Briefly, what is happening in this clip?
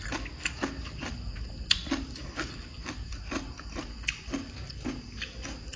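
A person chewing and crunching mouthfuls of green papaya salad, with many small wet clicks and smacks in an uneven rhythm.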